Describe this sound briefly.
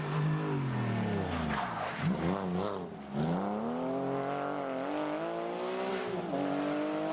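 Porsche 911 GT3 rally cars' naturally aspirated flat-six engines revving hard as they pass one after another. The pitch climbs through the gears and drops sharply on lift-off and downshifts into the corners.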